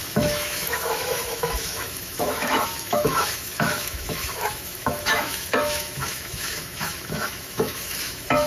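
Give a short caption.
Ground pork, red onion and garlic sizzling in oil in a frying pan while a wooden spatula stirs them, scraping and knocking against the pan in uneven strokes.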